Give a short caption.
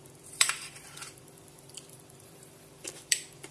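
Handling of a small ceramic bowl and metal spoon: scattered light clicks and knocks, a dozen or so spread irregularly.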